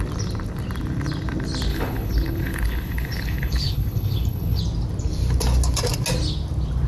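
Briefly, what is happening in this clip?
Tea poured in a stream from a metal kettle into glass cups, over a low steady rumble, with birds chirping throughout.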